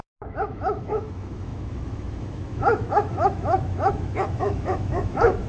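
A dog barking repeatedly in quick short barks: a few just after the start, then a longer run of about a dozen in the second half.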